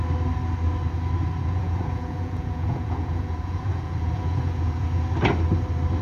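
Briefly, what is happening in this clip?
Hydraulic crawler excavator running steadily while digging, a constant low engine hum with a few steady higher tones, and a few sharp knocks along the way.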